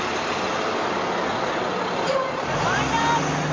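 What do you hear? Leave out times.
School bus engine running steadily.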